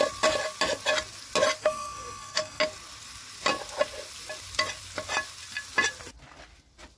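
Food sizzling in hot oil in a metal pot over a wood fire, while a metal slotted spoon stirs and scrapes it in quick, uneven clinks that set the pot ringing. The sizzle cuts off about six seconds in, leaving quieter room sound with a few soft knocks.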